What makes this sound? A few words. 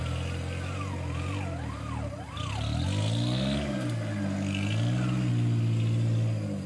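car engine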